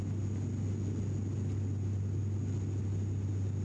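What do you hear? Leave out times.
Steady cabin drone of an ATR 72's Pratt & Whitney PW127 turboprops in flight shortly after takeoff. A strong low propeller hum dominates, over a rough rumble and a faint high whine.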